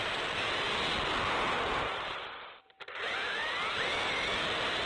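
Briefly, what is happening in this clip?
Onboard sound of a Kyosho Inferno GT RC car with a Novak HV Pro 5.5 brushless motor being driven: a loud, rough rush close to the microphone, with the motor's whine sweeping up and down in pitch several times as the throttle changes.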